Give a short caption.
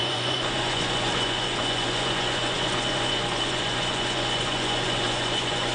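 Metal lathe taking a heavy roughing cut in metal with a DNMG carbide insert, 0.1 inch deep, under flood coolant.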